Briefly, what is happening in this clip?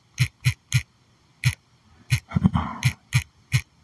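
Fingers tapping out a search on a phone's on-screen keyboard.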